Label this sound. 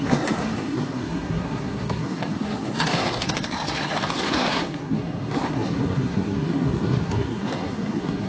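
hydraulic breaker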